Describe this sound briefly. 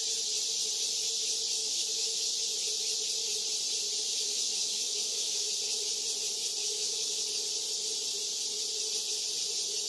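Steady, dense chorus of insects buzzing.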